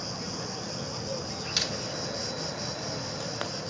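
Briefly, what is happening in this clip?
Insects chirring in a steady high-pitched drone.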